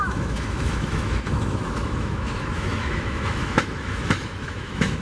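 Diesel-electric freight locomotive and its cars rolling along the track: a steady engine rumble with the wheels running over the rails, and a few sharp clacks at rail joints near the end.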